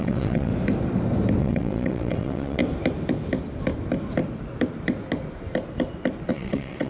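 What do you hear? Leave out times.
Small hammer striking a lead sinker against a flat stone slab, crimping it onto a fishing net's lead line.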